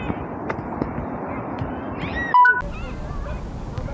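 Open-air background with faint distant voices. About two and a half seconds in comes one short, loud, high-pitched call that steps up in pitch and is cut off abruptly.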